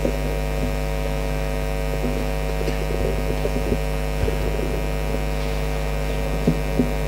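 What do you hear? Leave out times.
Steady electrical mains hum.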